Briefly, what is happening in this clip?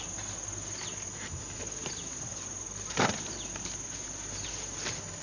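Steady high-pitched drone of insects, with scattered sharp knocks and clicks, two of them in a quick pair.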